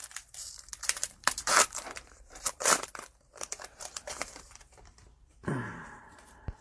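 Cellophane wrapper of a trading card pack crinkling and tearing as it is opened, in a run of quick, irregular crackles, with a brief vocal sound near the end.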